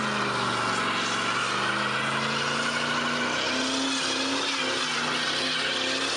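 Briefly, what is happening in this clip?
Chevrolet Camaro doing a burnout: the engine revs up and down several times while the spinning rear tyres squeal continuously.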